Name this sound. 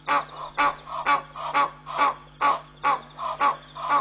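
animal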